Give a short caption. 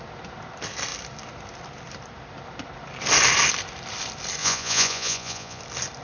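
Plastic crinkling and rustling in several short bursts with quiet gaps between, as cold porcelain (air-dry modelling clay) is taken out and handled for the elephant's body.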